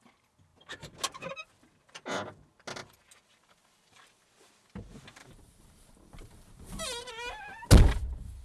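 A vehicle's door swings shut with a wavering squeak and is slammed with one heavy thunk near the end. Before that come a few shorter knocks and rattles from the door being opened and someone climbing in.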